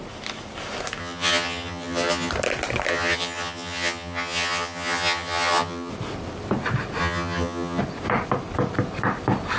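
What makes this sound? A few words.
baking paper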